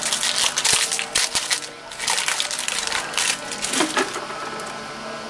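Crinkling and rustling of a 2011 Bowman baseball card pack wrapper and cards being handled. There is a dense run of crackles for about four and a half seconds, then it goes mostly quiet.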